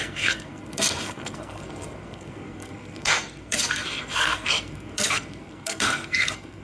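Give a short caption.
Metal spoon stirring chicken pieces in curry sauce in a metal cooking pot, with irregular clinks and scrapes against the pot's sides.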